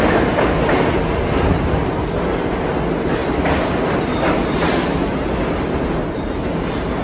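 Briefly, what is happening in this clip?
Subway train pulling into an underground station along the platform: a loud steady rumble with repeated clacks of wheels over the rail joints.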